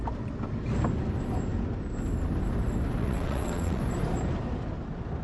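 Unicat 4x4 expedition camper truck driving on a rough dirt road, heard from inside the cab: a steady rumble of engine and tyres, with a few light knocks about half a second in.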